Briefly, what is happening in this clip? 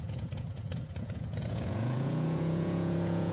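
Motorcycle engine idling.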